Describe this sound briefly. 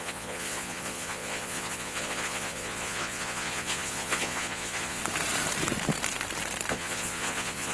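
Graupel falling on pond water and dry reeds.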